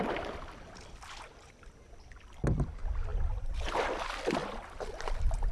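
Water splashing as a hooked peacock bass thrashes at the surface close to the boat, with a sharp knock about two seconds in.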